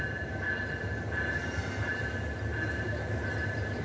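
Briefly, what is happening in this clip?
Locomotive bell of a Hyundai Rotem 3000 series locomotive ringing in steady repeated strokes while the locomotive shunts, over the low, steady running of its engine. A few short bursts of noise cut in.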